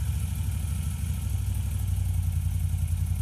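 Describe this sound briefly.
Moto Guzzi V9 Bobber's air-cooled transverse V-twin running at a low, steady idle in first gear as the bike pulls itself up a loading ramp.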